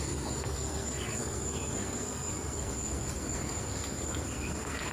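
Steady high-pitched insect chorus, with a few faint light clicks over it.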